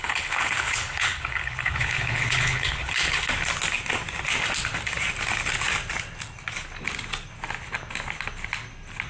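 Plastic candy wrappers crinkling and crackling as hands handle them. It starts about half a second in and thins out near the end.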